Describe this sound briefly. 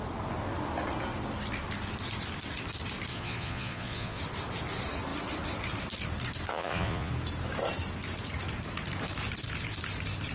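Aerosol spray-paint can spraying in many short bursts.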